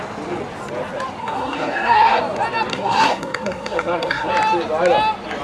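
Voices shouting during a rugby league match: several loud, drawn-out calls from about one and a half seconds in, with scattered short knocks between them.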